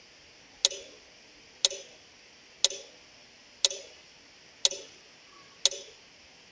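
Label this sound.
clock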